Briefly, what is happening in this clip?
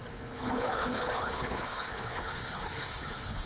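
Oxy 2 Stretch electric RC helicopter in flight at a low 3,700 rpm head speed: a steady whine from its motor and rotor, swelling in loudness several times as it manoeuvres.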